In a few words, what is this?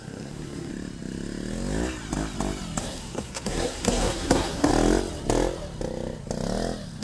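motorcycle engine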